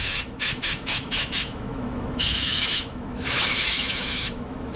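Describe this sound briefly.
Compressed-air blow gun hissing in short blasts through a lawn mower carburetor, blowing out water drawn in by ethanol fuel. There is one blast.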